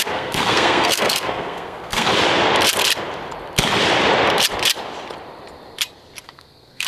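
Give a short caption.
Rapid fire from a 12-gauge Mossberg 500 pump-action shotgun.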